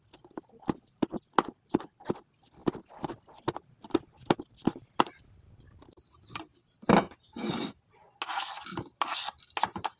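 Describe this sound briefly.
Kitchen knife chopping chili peppers on a plastic cutting board.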